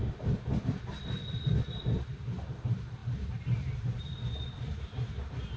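Passenger train coaches running on the rails: a steady low rumble with irregular wheel knocks, and a thin high wheel squeal twice, about one and a half seconds in and again about four and a half seconds in.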